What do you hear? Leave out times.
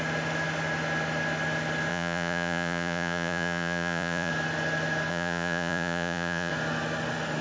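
Tormach 8L CNC lathe spindle running at around 2500 RPM while a left-hand facing tool turns down the diameter of a brass bar in light passes: a steady machine hum with a high whine over it.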